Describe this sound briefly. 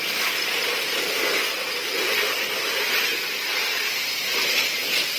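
Water from a hose spraying onto a motorcycle's plastic bodywork, rinsing it: a steady hiss and spatter that rises and falls slightly as the jet moves over the bike.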